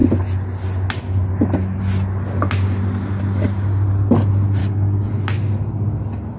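Hand chiseling of Indiana limestone: sharp, irregular hammer-on-chisel taps about once a second, over a steady low hum.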